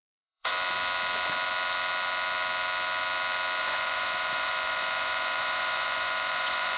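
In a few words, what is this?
leak detector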